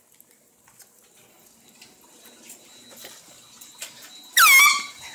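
A hand-held air horn blasting once, very loud, for about half a second near the end; its pitch drops sharply at the start and then holds steady. Before it there are only faint scattered clicks.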